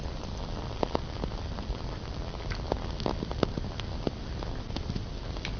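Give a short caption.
Candle crackling: small irregular pops and clicks over a steady low hiss.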